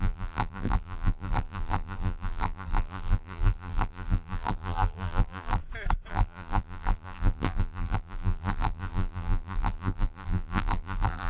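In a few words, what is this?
footsteps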